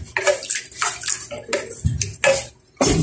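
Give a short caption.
A ladle stirring through creamy sauce in a pan.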